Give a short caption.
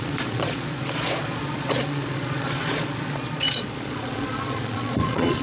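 Scattered metal clinks and knocks from a steel moulding flask and a metal brake-disc pattern being handled and set in sand for casting, over a steady low hum.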